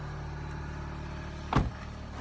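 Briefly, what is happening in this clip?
Toyota Corolla Fielder engine idling steadily just after a hard cold start at −22 °C, having stood ten days in the frost.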